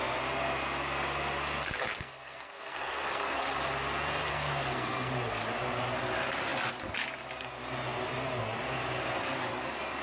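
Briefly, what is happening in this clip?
Vax upright vacuum cleaner running on carpet, its motor and suction making a steady noise as it is pushed over the pile.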